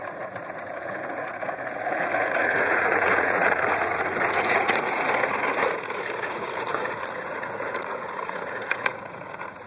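Plastic toy push lawn mower rolling over sandy dirt, its wheels and mechanism rattling with scattered clicks, loudest in the middle.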